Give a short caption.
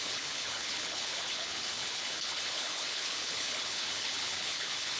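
Heavy rain pouring onto a flooded street, a steady hiss of drops splashing into standing water.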